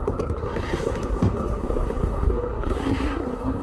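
A steady low hum with a fast flutter in it, like a small motor or fan running, and a couple of light knocks, about a quarter second and one and a half seconds in.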